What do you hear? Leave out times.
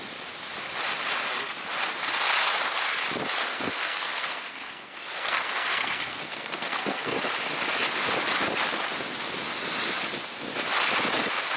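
Skis hissing and scraping over packed snow, with wind rushing over the action camera's microphone during a downhill ski run.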